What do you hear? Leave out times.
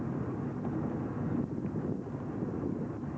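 Boat engine running steadily while underway, a constant low drone mixed with water and wind rush.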